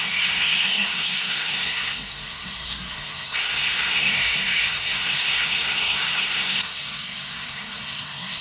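Corded angle grinder's cutoff wheel cutting through metal plate held in a vise, in two cuts: one of about two seconds, then after a short pause a longer one of about three seconds.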